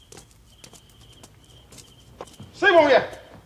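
Two short vocal cries from a man, each falling in pitch: a loud one about three seconds in and a weaker one near the end. Before them it is quiet apart from faint clicks and a faint high chirping tone that comes and goes.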